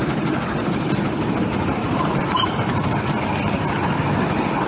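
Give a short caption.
Light-railway steam train running, a steady rumbling noise of the locomotive and carriages on the track.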